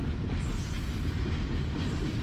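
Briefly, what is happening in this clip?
A freight train's covered box wagons rolling past close by.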